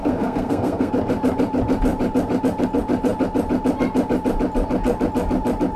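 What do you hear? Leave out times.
Brother SE600 embroidery machine stitching a design: a fast, even needle rhythm over a steady motor hum, with a few brief louder bumps along the way.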